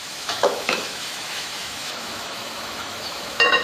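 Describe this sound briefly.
Curry simmering in a clay pot, a steady bubbling hiss, as the pot's ceramic lid is set on.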